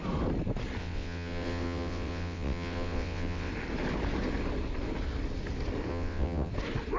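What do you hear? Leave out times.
Steady rushing noise of a fast mountain-bike descent: wind on the chest-mounted camera and the Yamaha Moro 07's tyres rolling over a dirt trail.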